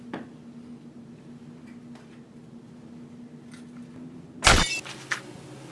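A few light clicks and knocks over a steady low hum, then one loud sharp bang about four and a half seconds in, followed by a smaller knock.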